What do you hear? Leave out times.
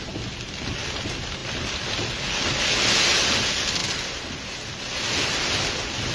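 Tornado-driven wind and torrential rain pounding a car, heard from inside the cabin.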